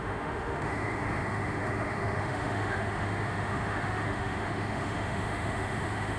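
Engine running steadily with a low hum, joined about half a second in by a thin, steady high whine.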